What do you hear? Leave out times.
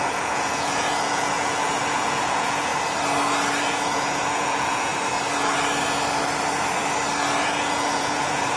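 Heat gun running, a steady rush of blown air over a constant motor hum.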